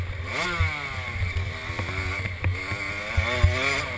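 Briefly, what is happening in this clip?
65cc two-stroke motocross bike engine revving hard, its pitch rising and falling over and over as the rider works the throttle and gears, with wind rushing over the microphone.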